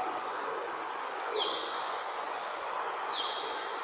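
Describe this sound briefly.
Insects in a rain forest keep up a steady, high-pitched drone without a break. A few short, high chirps sound over it now and then.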